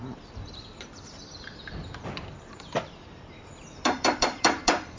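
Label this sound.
bottle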